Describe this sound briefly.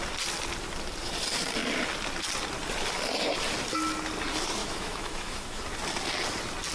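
Good King Henry seed heads being stripped off their stalks by hand. The stems and leaves give a run of short, irregular dry rustles and crackles, and seeds and bits of leaf drop into an enamel bowl.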